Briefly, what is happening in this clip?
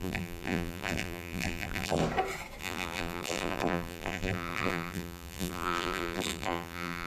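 Scattered clicks and knocks of a screwdriver and metal parts as the flue elbow's flange is screwed down onto the sheet-metal top of a gas water heater.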